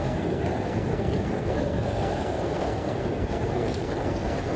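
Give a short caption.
A CSX freight train's enclosed autorack cars rolling past, with a steady, even rumble of wheels on rail.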